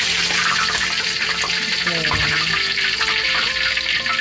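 Half a duck sizzling steadily in hot oil in a wok, the oil still bubbling around it as it is lifted with tongs.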